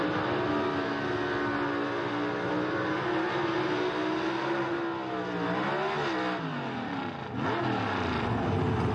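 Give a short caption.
V8 engines of vintage gasser drag cars running loud and hard on a drag strip.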